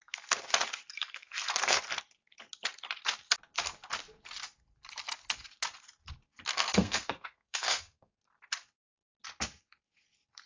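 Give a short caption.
Kitten playing with a winged wand toy on a string: irregular bursts of rustling and small clicks as it bats, pins and bites the toy.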